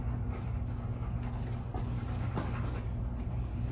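A dog panting softly, over a steady low hum.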